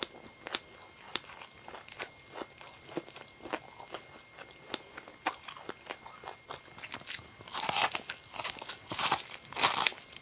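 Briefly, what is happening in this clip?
Corn kernels crunched as they are bitten off the cob and chewed, close to the microphone. The crunches come as many short clicks.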